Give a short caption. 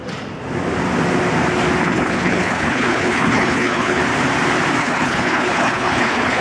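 Rubber-tyred Montreal Metro MR-73 train running along the platform, a loud steady rushing noise with a low motor hum.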